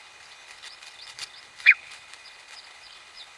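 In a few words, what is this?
curlew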